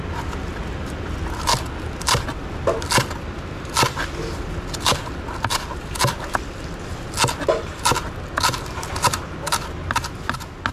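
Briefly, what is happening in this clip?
Chef's knife chopping fresh cilantro on a plastic cutting board.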